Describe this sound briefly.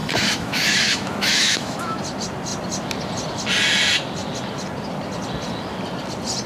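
White-cheeked starling giving harsh, raspy calls.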